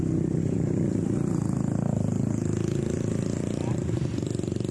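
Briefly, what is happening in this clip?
Two men in conversation, talking back and forth over a steady background noise.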